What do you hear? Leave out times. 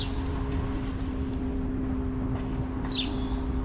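Car driving: a steady low rumble with a constant hum, and a scattering of short, high chirps that fall in pitch.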